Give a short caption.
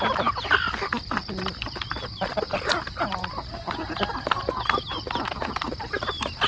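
A flock of young chickens and roosters clucking as they peck feed, beaks rapidly clicking against plastic feed trays.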